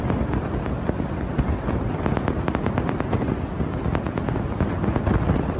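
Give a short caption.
Building-site work noise: a steady low rumble with repeated quick bursts of sharp clicking and rattling.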